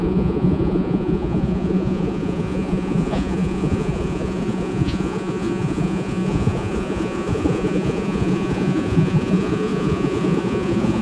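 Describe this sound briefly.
A steady loud workshop roar.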